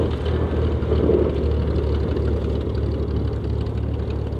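Cessna 180's engine running at low power during the landing rollout after a three-point touchdown, a steady low drone under a noisy rush that is loudest in the first second or so and then eases off.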